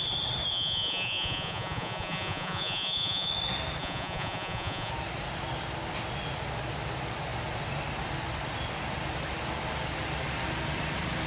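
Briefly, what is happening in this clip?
Steady, unbroken high-pitched insect drone of crickets or cicadas in tropical forest, over a low rumble.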